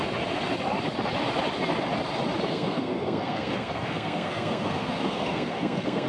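Steady wash of ocean surf breaking against jetty rocks, mixed with wind on the microphone.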